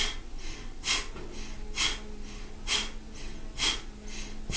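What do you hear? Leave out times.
Kapalabhati (breath of fire).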